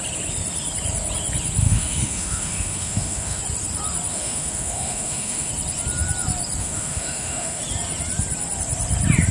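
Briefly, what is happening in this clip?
Grassland ambience: many birds calling in short chirps and warbling notes over a steady high insect drone.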